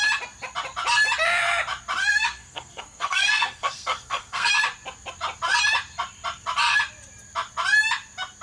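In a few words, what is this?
chicken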